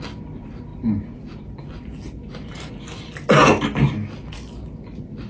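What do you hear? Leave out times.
Close-miked chewing of a smash burger taco: soft wet mouth clicks and smacks.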